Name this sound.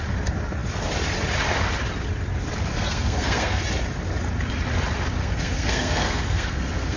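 sea waves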